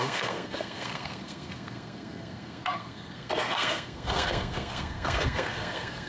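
Slotted plastic litter scoop digging and sifting through granular cat litter in a plastic litter box: a series of short, irregular gritty scrapes and rustles, with one sharp click about three seconds in.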